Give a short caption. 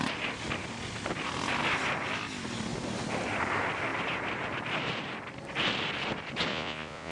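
1994 Dodge Caravan minivan's engine running as it drives along a dirt track, with wind buffeting the microphone.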